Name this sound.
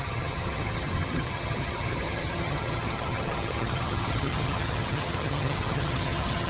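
truck engine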